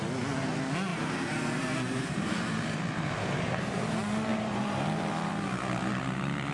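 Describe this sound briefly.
Motocross dirt bike engines revving hard and easing off again and again as the bikes race round the dirt track.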